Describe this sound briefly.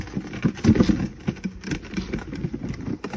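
A plastic Esky cooler being rolled back and forth, with drink cans knocking and tumbling inside it in a shallow pool of liquid nitrogen, to spread the nitrogen around the cans and chill them fast. The noise comes in several rough, knocking spells with quieter stretches between.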